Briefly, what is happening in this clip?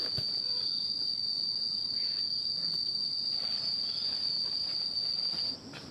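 Insects droning in thin, steady high tones, with scattered clicks and leaf rustles as the fruit and branches are handled.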